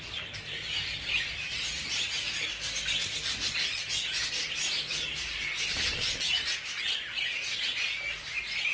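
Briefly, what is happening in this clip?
A flock of budgerigars chattering continuously: a dense mass of high, scratchy chirps and warbles from many birds at once.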